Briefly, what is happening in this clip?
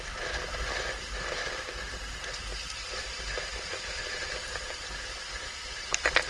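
Steady wind rush and road noise on a camera riding on a moving motorcycle, with a deep buffeting rumble underneath.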